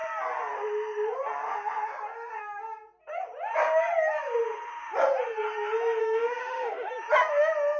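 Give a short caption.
Siberian huskies howling long, wavering 'whoooo' calls that rise and fall in pitch, their voices overlapping.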